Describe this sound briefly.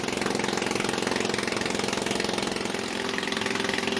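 Boat engine running steadily over a steady hiss.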